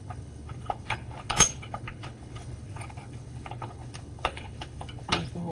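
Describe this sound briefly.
Scattered light metallic clinks and clicks of steel bolts and a steering rack mounting bracket being handled and started by hand under a car.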